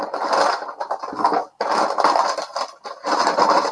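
Rustling and scraping of a baby-wipes pack as a wipe is pulled out, in three stretches with short breaks between.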